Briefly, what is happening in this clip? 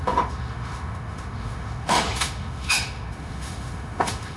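Knocks and clanks of wood and metal being handled while tending an outdoor cooking fire under a large stockpot.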